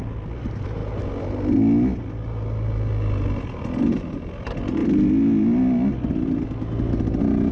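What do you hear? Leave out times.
Dirt bike engine revving up and down under riding, its pitch rising and falling again and again with the throttle.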